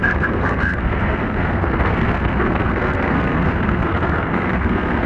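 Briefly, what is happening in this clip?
Saturn V rocket's first-stage engines at the Apollo 11 liftoff: a loud, steady rumble heard through a narrow, radio-like archival broadcast recording.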